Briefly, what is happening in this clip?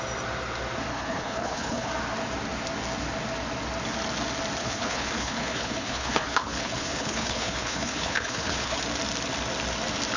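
Egg and bacon frying on a flat-top griddle.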